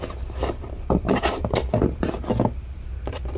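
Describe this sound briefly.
Scissors cutting through packing tape on a cardboard box: a run of short, sharp snips and scrapes.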